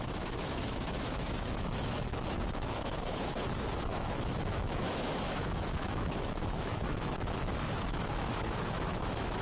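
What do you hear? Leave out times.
Steady rush of wind over an on-ride camera aboard Formula Rosa, an Intamin hydraulic launch coaster, travelling at high speed just after its launch, over the top hat and into the drop.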